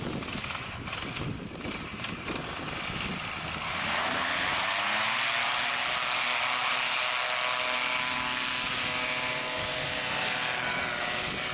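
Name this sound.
paramotor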